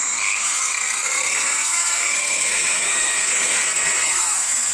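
iBELL TD13-100 650 W impact drill running at speed as its bit bores into a painted wall, a steady high motor whine. About four seconds in the trigger is let go and the whine falls in pitch as the motor spins down.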